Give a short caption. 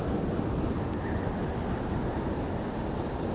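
Surf washing over rocks, with wind buffeting the microphone in a steady low rumble.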